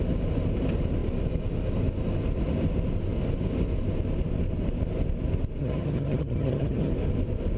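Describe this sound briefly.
Car engine running under load with tyre and wind noise, heard from inside the cabin at track speed: a loud, steady low rumble.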